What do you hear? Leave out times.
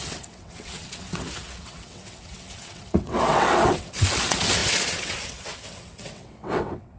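Bubble wrap crinkling and rustling as it is handled and pulled open, with scattered sharp crackles and knocks.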